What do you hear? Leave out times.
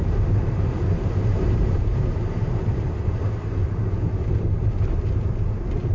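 Car driving along a road: a steady low rumble of tyres and engine.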